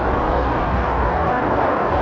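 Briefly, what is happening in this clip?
Steady roar of motorway traffic: tyre noise and engines of passing lorries and cars.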